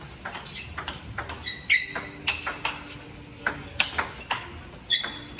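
Table tennis rally: the ball clicking sharply off the paddles and bouncing on the table in a quick back-and-forth. A couple of brief high squeaks come in between the clicks.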